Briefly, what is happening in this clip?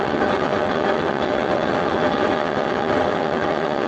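Wilson metalworking lathe running steadily, its motor and gear train making an even mechanical hum with a faint gear whine. No tool is cutting.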